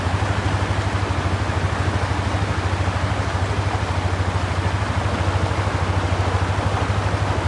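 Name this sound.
river rapids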